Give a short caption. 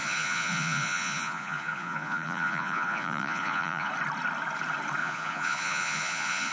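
Underwater sound of a scuba diver breathing through a regulator: a steady hiss.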